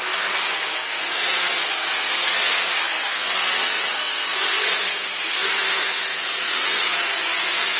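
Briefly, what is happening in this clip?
Quadrotor's four electric motors and propellers running in flight: a steady whirring with several pitches that waver slightly up and down as the altitude and attitude control keeps changing the rotor speeds.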